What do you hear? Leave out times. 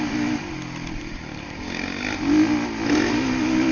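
Single-cylinder four-stroke engine of a Honda CRF 450R dirt bike heard from on board while riding.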